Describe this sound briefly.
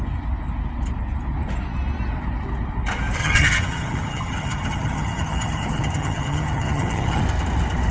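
Diesel locomotive 844's engine running in a steady low rumble as it moves slowly, growing louder as it comes closer.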